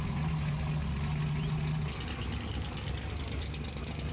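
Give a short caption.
Drag-race engines at the starting line: a big race engine idling.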